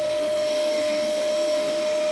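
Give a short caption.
Vacuum cleaner running steadily with a constant pitched whine, its hose nozzle pressed to the valve of a vacuum storage bag full of clothes, drawing the air out to compress the bag.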